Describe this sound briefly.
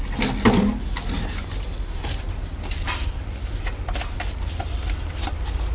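Handling sounds at a wall tap and a plastic bucket of liquid.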